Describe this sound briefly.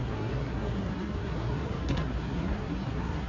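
Steady, loud rushing noise with a faint hum in it from a rooftop air-cooled chiller running, its fans and compressor going. A few faint light clicks come as the plastic auxiliary switch block is handled.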